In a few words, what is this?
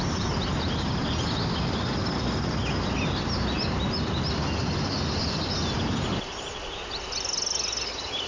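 birds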